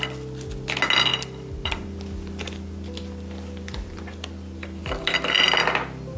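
Hard taralli crackers set down on a ceramic platter, clicking and clattering against the plate and each other in several short bursts, the busiest about five seconds in.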